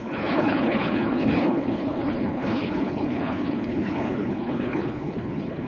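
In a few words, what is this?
engine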